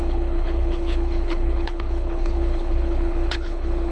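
Steady low machine hum with a constant mid-pitched tone under it. Over it come a couple of sharp small clicks, about two seconds in and again near the end, from the plastic camera housing being pressed apart by hand.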